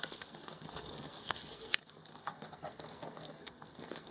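Gift-wrapping paper being handled and pressed, with soft rustles and small ticks and one sharper click about two seconds in.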